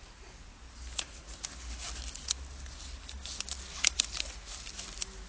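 Disposable gloves being pulled on, giving scattered crinkles and snapping clicks, then a domestic cat meows once near the end.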